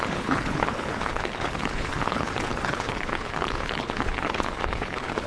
pier, Novigrad - rain, morning walk
walk with umbrella at the edge between see wall rocks and stony pier, rain
13 July 2014, 08:50